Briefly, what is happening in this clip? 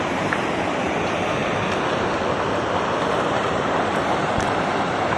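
Steady rush of river water pouring over rocks in shallow rapids.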